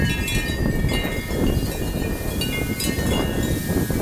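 Chimes ringing: many overlapping high bell-like tones over a steady low rushing noise.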